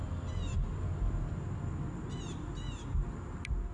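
Three short, high animal calls, each bending down in pitch, over a low rumble of wind on the microphone, with a sharp click about three and a half seconds in.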